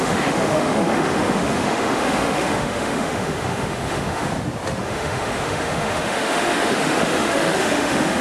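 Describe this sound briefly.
Ocean surf breaking and washing up the shore in a steady rush, with wind buffeting the microphone.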